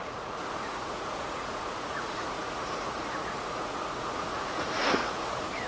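Steady outdoor noise with a few faint, short chirps scattered through it, and one louder, sharp sound about five seconds in.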